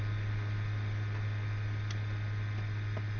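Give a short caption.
Steady low electrical hum over a faint hiss, unchanging throughout.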